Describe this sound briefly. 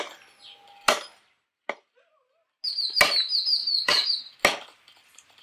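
Heavy steel cleaver chopping raw chicken on a wooden log chopping block.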